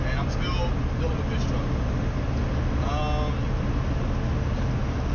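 Steady low drone of a semi-truck's engine and road noise heard inside the cab while driving at highway speed.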